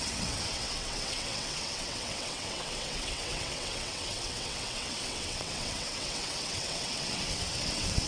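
Heavy downpour: a steady, even hiss of rain falling.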